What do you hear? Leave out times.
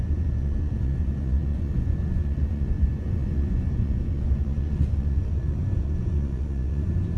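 The Boeing 737-700's CFM56-7B turbofan engines at takeoff power, heard inside the cabin beside the wing. It is a steady, loud deep rumble with a thin, steady high whine above it as the jet runs down the runway and climbs away.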